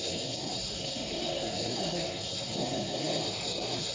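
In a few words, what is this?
gas torch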